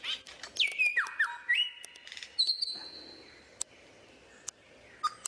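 Samyong songbird singing a varied, fast phrase of clicks, sliding whistles and short chips, ending in one long high held whistle about two and a half seconds in, followed by a few sparse short notes.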